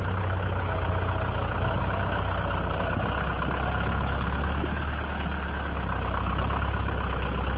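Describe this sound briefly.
Lamborghini Cross 70 tractor's diesel engine running steadily as it pushes snow with its front-loader blade.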